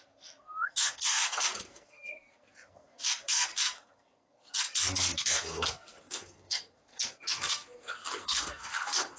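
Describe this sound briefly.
Irregular bursts of rustling and flapping inside a wire-mesh aviary as a man moves about with a scoop net and young white-rumped shamas flutter around him.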